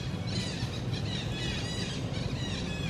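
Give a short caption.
Birds chirping in quick runs of short repeated notes, over a steady low rumble.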